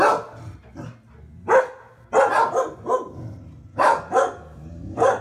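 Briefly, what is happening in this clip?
Pet dogs barking in sharp single barks.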